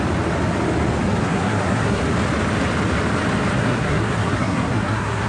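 Portable engine-driven rice threshing machine running steadily: a loud, even machine drone with a low engine hum underneath.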